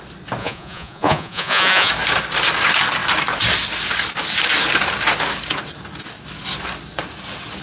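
Newspaper sheets rustling and crinkling as they are unfolded and spread flat on a countertop. The rustling is loudest from about a second in to five and a half seconds in, with a sharp crackle near three and a half seconds in, then only faint rustles.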